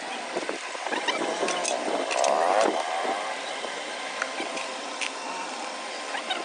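Whole spices, black peppercorns, cardamom pods and the like, picked by hand and dropped into a steel dish, giving scattered small clicks and rattles over steady background noise.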